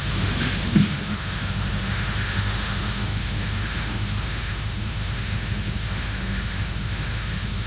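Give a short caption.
Steady background noise, a low rumble under a high hiss.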